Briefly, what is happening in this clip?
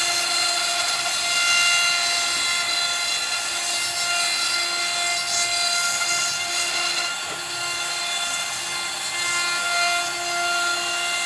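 CNC router spindle running with a steady whine while its bit cuts a groove in a wooden panel, the cutting noise swelling and easing slightly as the bit moves.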